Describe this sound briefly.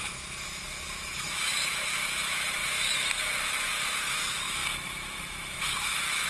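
Onboard sound of a motorcycle riding a circuit lap: the engine running under throttle, with heavy wind rush over the mounted camera. The noise eases briefly a few times.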